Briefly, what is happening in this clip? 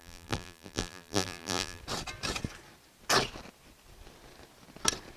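Steel shovel scooping dry, crumbly clay soil and tipping it into a hole.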